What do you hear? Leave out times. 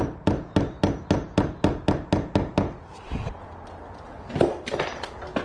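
Hammer rapidly tapping the nail of a cable clip into a brick wall.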